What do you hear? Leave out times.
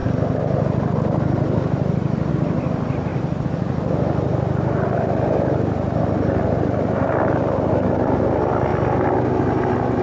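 Bell UH-1 Huey firefighting helicopter flying overhead.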